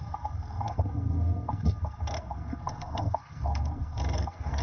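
Fine 0000 steel wool rubbed by gloved fingers over the steel lever of a Henry .22 lever-action rifle: an irregular scratchy scrubbing with small clicks and knocks, carding off surface rust after a boiling.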